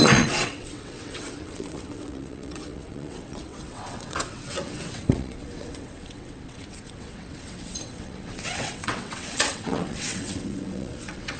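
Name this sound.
tie-down strap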